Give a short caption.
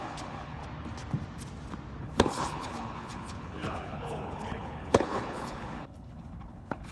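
Tennis ball being hit back and forth with rackets.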